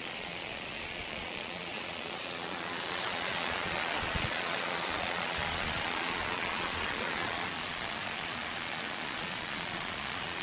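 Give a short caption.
Waterfall sliding down a broad sloping rock face.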